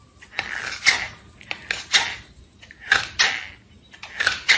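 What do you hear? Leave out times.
A quick run of clicks.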